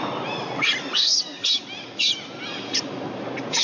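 About six short, sharp, high-pitched animal calls in quick succession, spread across a few seconds, over a faint steady background.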